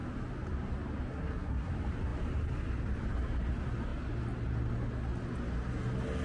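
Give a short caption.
Road traffic.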